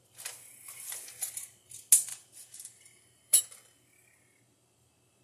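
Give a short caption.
Small metal hardware and tools being handled: a short rattle and clatter.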